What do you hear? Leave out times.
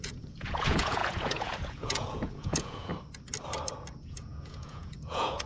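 Scattered clicks and knocks of fishing tackle against a plastic kayak, with short rushes of noise, while a hooked fish is fought on a bent rod and reeled toward the boat.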